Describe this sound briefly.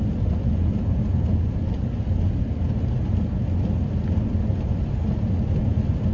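Steady low rumble of a minivan being driven on a wet road, with tyre and engine noise heard from inside the cabin.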